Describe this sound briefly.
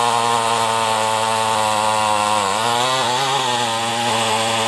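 New West 588 two-stroke chainsaw, tuned up and run without a muffler, cutting into a hardwood trunk under load. Its pitch sags and recovers as the chain bites.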